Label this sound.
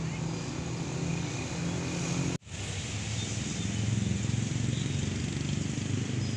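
street ambience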